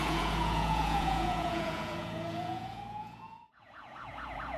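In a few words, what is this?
siren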